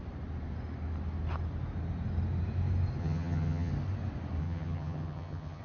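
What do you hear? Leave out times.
Road traffic.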